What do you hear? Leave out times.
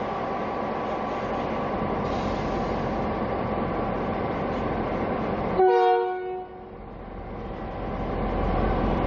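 Diesel locomotive of a long-distance passenger train idling with a steady hum.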